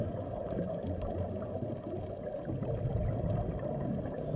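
Underwater ambience picked up by a camera in its waterproof housing: a steady, muffled rumble of moving water, with a few faint clicks.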